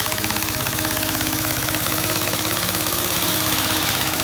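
Single-cylinder diesel engine of a homemade boat tractor running steadily under load with a fast, even firing beat as the tractor is driven through paddy-field mud.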